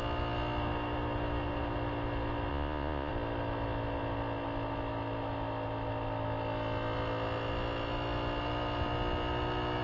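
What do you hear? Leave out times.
A Honda C70's small four-stroke single-cylinder engine running through a banana-style aftermarket exhaust, heard from the rider's seat while cruising.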